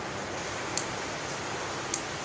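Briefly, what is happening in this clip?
Nail clippers snipping through fingernails.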